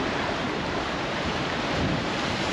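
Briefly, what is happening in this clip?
Steady outdoor rush of sea surf and wind, with wind buffeting the microphone.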